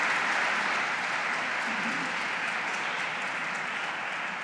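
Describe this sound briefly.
Audience applauding, starting abruptly, holding steady.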